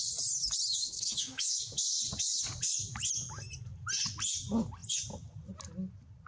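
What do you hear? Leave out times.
Baby monkey screaming.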